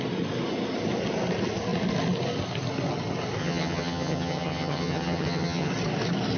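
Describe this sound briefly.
Roco model electric locomotives running on model track: the whir of the small electric motors and gears with the rattle of wheels on the rails.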